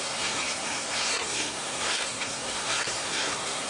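A cloth rag wiping over a freshly filed steel axe head: a few short rubbing swishes, roughly one a second.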